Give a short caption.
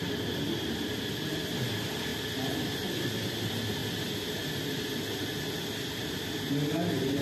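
Steady hissing room noise with no distinct event.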